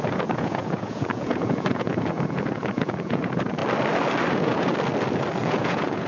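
Wind buffeting the microphone over the rush of water, recorded from a boat keeping pace with a foiling AC40 sailing yacht at speed; the noise thickens and turns hissier about three and a half seconds in.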